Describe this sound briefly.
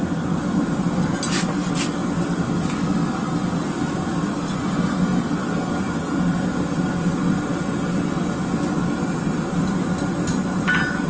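Gas forge burner running steadily.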